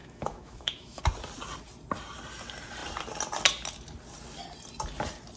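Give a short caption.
Wooden spatula scraping and knocking against a stainless steel mixing bowl while folding thick cookie dough studded with chopped white chocolate.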